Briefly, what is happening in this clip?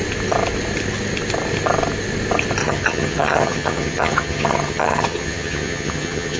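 Kitten eating wet food from a saucer.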